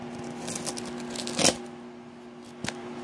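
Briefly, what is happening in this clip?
Scissors cutting into the packaging of a box: a few brief snips and scrapes of the blades against plastic film and the box, over a faint steady hum.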